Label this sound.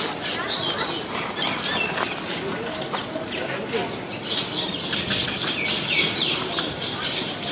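bird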